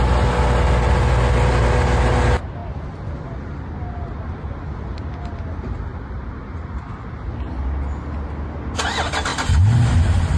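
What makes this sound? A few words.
car engine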